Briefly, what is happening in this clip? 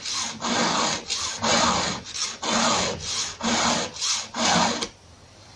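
Hand filing of an Oregon EXL saw chain's cutter teeth on a chainsaw clamped in a vise.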